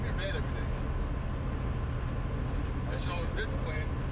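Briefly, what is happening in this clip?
Semi truck cab interior noise at highway speed: a steady low drone of the diesel engine and road, with a few short bits of voice.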